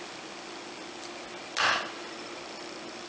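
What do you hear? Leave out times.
Wooden wire soap cutter cutting a log of cold process soap.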